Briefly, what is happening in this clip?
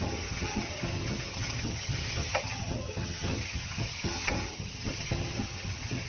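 Fried rice with squid and shrimp sizzling in a hot wok while it is stirred and tossed with a wooden spatula. Now and then the spatula knocks sharply against the pan.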